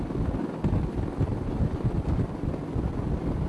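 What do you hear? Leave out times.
A steady, high-pitched turbine whine with several held tones.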